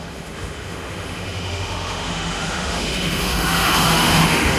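A road vehicle passing close by: a steady engine hum under tyre and engine noise that builds to a peak about three and a half seconds in, then begins to fade.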